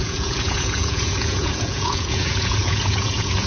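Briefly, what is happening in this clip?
Water running from an outdoor hose spigot, splashing steadily over a whole scaled sea bass held under the stream and onto the grass below.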